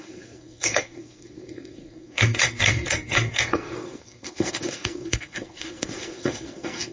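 1997 Harbor Breeze Cheshire ceiling fan running, its motor a faint steady hum. Over it come sharp irregular clicks and taps, one about a second in, then a dense cluster about two and a half seconds in and more scattered ones after.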